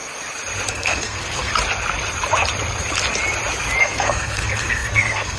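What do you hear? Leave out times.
Tropical forest ambience: scattered bird chirps and calls over a steady high tone.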